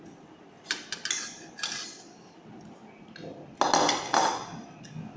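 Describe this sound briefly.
Cutlery clinking and scraping against a plate while eating, in several short bursts.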